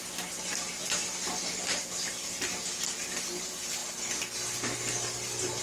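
Hands flattening and working a ghee-greased ball of dough: faint, irregular sticky clicks and pats over a steady background hiss. A low hum comes in about four seconds in.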